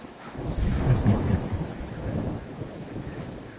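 Steady rain with a rolling rumble of thunder that swells about half a second in and slowly dies away.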